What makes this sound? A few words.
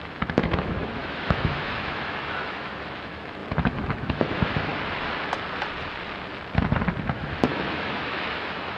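fireworks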